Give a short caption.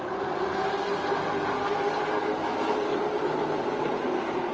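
Engines of a pack of stock race cars lapping a short oval.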